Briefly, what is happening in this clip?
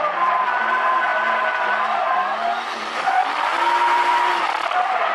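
Turbocharged 2JZ straight-six engine of a drifting Toyota 86, heard on board, revs rising and falling while the tyres skid and squeal.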